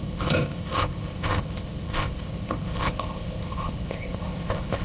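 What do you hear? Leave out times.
Knife chopping walnuts on a cutting board: irregular crunching taps, along with a spoon scraping pumpkin out of a metal can.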